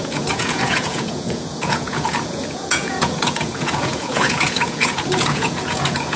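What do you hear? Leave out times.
Metal spoon clinking and scraping against a ceramic bowl while stirring sliced cucumber in a thin dressing.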